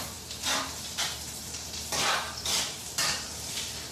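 A cooking utensil stirring pasta in a non-stick skillet, scraping and clinking against the pan in about six short strokes. Under it is a faint sizzle of salmon frying in oil.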